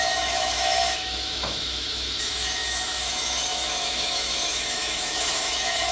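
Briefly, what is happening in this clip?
Table saw running and cutting through boards, a steady motor hum under the loud hiss of the blade in the wood.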